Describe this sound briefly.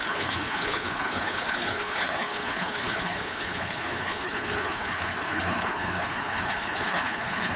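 Power drive turning a geared pipe threader as it cuts three-inch pipe threads, running steadily, with a few small clicks.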